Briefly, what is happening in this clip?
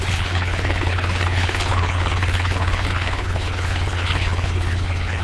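Steady aircraft noise.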